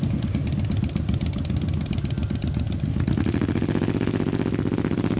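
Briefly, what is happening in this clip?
Loud performance car engines running and revving as cars roll past, the revs rising several times.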